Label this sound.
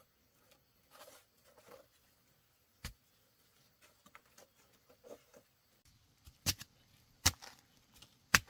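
wood chopping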